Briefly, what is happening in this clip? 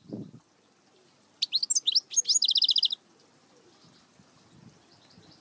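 European goldfinch singing.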